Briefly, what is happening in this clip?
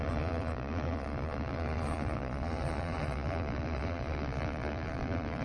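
Steady mechanical hum of a standing WAP-7 electric locomotive.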